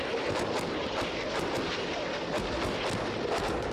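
Shells or bombs exploding in the sea during a live-fire bombardment: a steady rumble broken by sharp cracks and booms about twice a second.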